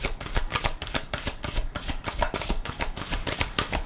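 A deck of oracle cards shuffled by hand, the cards slapping and flicking against each other in a quick, even run of soft clicks.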